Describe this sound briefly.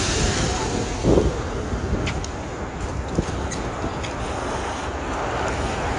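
City street ambience: a steady traffic rumble with vehicles passing, and wind buffeting the microphone.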